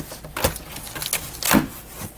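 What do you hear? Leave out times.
Cardboard shipping box being opened by hand: a few sharp knocks and snaps of cardboard.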